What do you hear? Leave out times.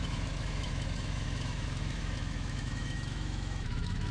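Stiga Park Royal ride-on mower's engine running steadily as the mower drives off across the lawn.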